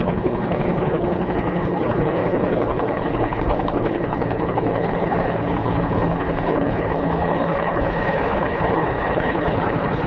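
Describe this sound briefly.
Bell 212 helicopter in flight, its main rotor beating rapidly and steadily over the turbine engines.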